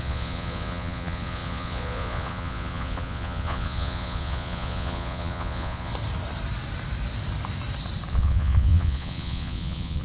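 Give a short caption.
Wood fire hissing with scattered crackles as fish grill in bamboo clamps over the embers. A steady low rumble sits underneath.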